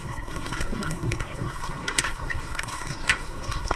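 Water dripping and splashing in a steel pot as a cloth bundle of ground almonds is squeezed and rubbed in it, in quick irregular wet squelches and drips.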